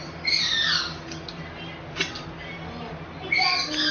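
High-pitched squealing calls, two of them, each falling in pitch: one about half a second in and another near the end, with a few sharp clicks between.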